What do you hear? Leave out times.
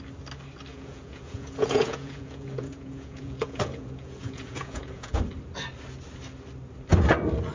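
Steel rear cross member of a B&W gooseneck hitch scraping and knocking against the pickup's frame as it is slid and guided into place by hand: about five separate clunks and scrapes.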